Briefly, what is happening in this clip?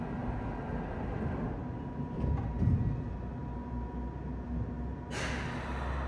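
Mitsubishi GTO-VVVF inverter train pulling out of an underground station.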